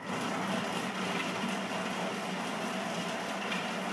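Thermomix TM6 running at speed 5, its blade chopping cubes of Gruyère cheese into small pieces. A steady, even whir that starts at the very beginning and holds without change.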